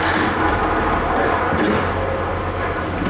Moscow, Granatnyy side-street - Building